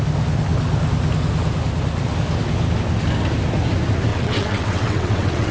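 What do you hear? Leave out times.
Truck engine running at low speed with a steady low drone, under a constant rushing noise of wheels through mud and water.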